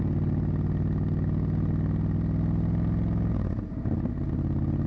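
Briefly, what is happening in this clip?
Triumph Scrambler 1200 XC's 1200 cc parallel-twin engine and exhaust running under way, the revs climbing and falling again and again.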